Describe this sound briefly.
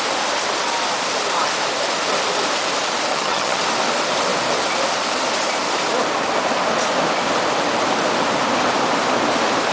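Tunnel car wash machine spraying water over a car, with its rotating brushes scrubbing: a steady rushing, hissing water noise.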